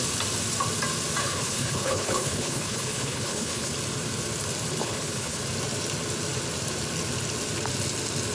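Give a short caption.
Onion and curry leaves frying in hot oil in a steel pot, sizzling steadily as a wooden spoon stirs them, with occasional light knocks of the spoon on the pot.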